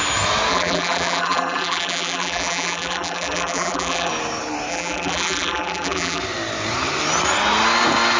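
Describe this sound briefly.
Vacuum cleaner running with a mini turbo brush on a rug, its motor steady in level but dipping and climbing back in pitch several times as the nozzle is worked over the carpet.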